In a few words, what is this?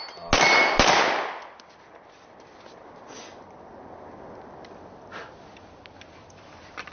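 pistol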